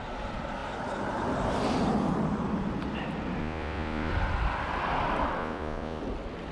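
Wind rushing over the camera microphone and tyre noise from a road bike riding along a paved street, swelling and easing over several seconds.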